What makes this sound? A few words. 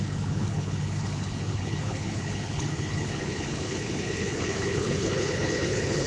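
background hum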